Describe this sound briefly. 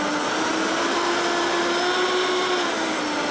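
Four 70 mm eleven-blade electric ducted fans of an RC airliner whining at high power, with the pitch stepping up and down as the throttle changes.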